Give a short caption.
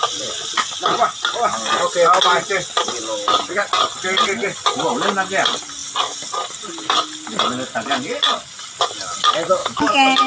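Metal spatula scraping and clattering against a steel wok as sliced garlic and ginger stir-fry, sizzling in hot oil.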